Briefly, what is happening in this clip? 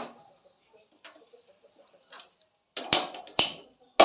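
Sharp clicks and clanks as a gas stove is lit with a handheld lighter and an aluminium pot is handled on the burner.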